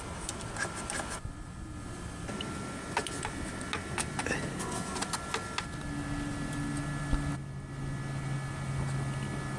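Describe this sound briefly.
A 1/4-inch flex-head ratchet with a 10 mm socket clicking and clinking against metal as a bolt is worked.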